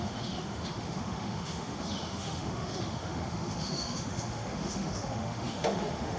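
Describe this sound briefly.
Small birds chirping: many short, quick, high chirps sliding downward, repeated over a steady background hiss.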